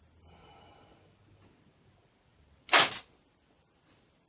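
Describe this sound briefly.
Replica Japanese sword (mogitō) fast-drawn from its scabbard and sheathed again.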